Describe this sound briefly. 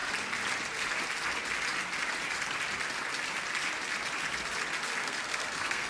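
Large theatre audience applauding at a curtain call: dense, steady clapping that holds at an even level throughout.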